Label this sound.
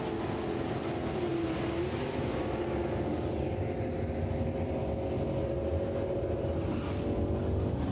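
car engine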